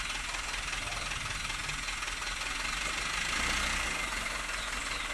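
Dump truck's engine running at idle while the tipper bed is lowered after dumping its load, growing briefly louder about three and a half seconds in.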